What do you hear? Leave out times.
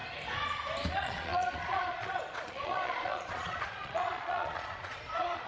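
Live sound of a basketball game in a large indoor sports hall: the ball bouncing on the court among the players' and onlookers' voices and shouts, echoing off the hall's walls.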